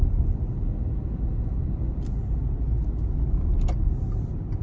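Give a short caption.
Steady road and engine noise inside a moving car's cabin.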